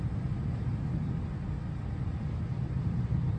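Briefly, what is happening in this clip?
Steady low rumble of a passenger train running along the track, heard from inside the carriage, gradually growing a little louder.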